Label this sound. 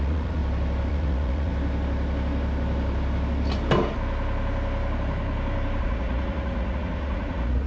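excavator engine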